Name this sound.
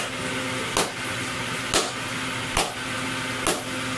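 hand clap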